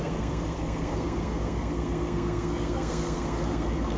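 Fire engine's diesel engine running steadily, with a low even throb and a steady hum. A higher steady tone joins about one and a half seconds in.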